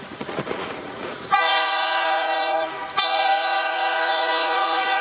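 Diesel locomotive air horn sounding a chord of several notes in two blasts. A short blast starts about one and a half seconds in, and a longer one follows right after a brief break, over the rumble of the passing stack train.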